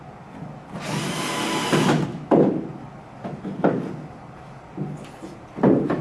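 A cordless drill runs for about a second, driving a screw into the wooden log frame, and stops. A sharp knock follows just after, then a few lighter knocks as the drill is set down and the frame is handled.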